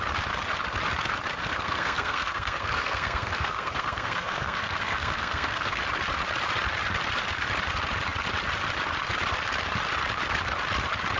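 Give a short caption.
Motorcycle running steadily on the move: a low engine rumble under a constant rushing noise, with no revving or gear changes.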